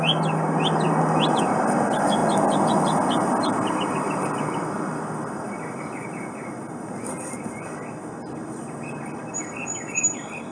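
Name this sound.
bird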